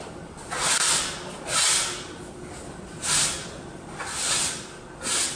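Broom bristles swishing across the floor in short, repeated strokes, about six of them, roughly one a second.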